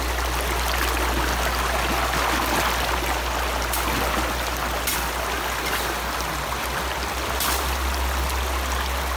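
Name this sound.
stream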